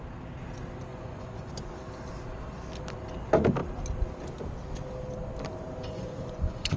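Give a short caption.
Metal clinks and knocks of climbing and rigging hardware being handled against the tower's steel mounting pipes, scattered irregularly, over a steady background rumble.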